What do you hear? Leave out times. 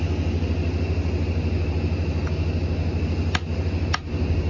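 An engine running at a steady idle.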